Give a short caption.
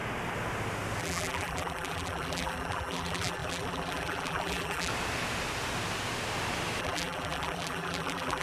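Steady rushing noise with a faint low hum underneath, even and unbroken throughout; no calls from the storks.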